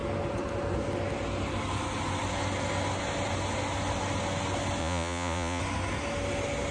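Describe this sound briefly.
A machine running steadily with a constant hum and a held whining tone, like a motor or fan.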